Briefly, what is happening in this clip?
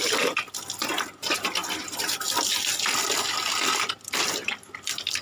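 Water pouring from a garden hose and splashing onto a wet concrete floor, a steady rushing hiss with a couple of brief lulls.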